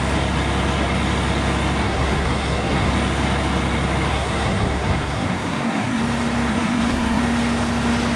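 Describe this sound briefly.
Fire hose spraying water onto a burning pickup truck: a steady, loud rush of water, over the steady hum of a running engine.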